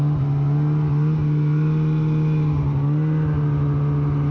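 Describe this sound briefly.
Polaris Pro RMK 800 snowmobile's two-stroke twin engine running under throttle, its pitch rising and falling as the rider works the throttle.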